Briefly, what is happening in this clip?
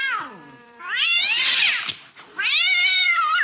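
Domestic cats caterwauling, the yowling of cats mating: about seven long, wavering yowls that rise and fall in pitch.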